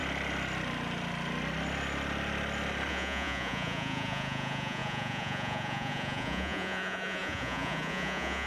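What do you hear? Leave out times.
Small scooter engine idling steadily, its speed wavering a little.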